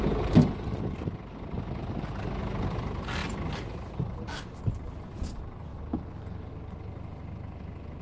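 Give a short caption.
Scania R450's 13-litre straight-six diesel idling steadily.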